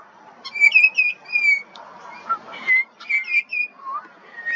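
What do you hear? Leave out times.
Juvenile pied butcherbird singing: a run of short, clear whistled notes, some sliding up or down in pitch, in quick phrases with brief pauses between them.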